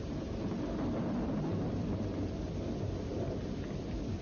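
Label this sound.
storm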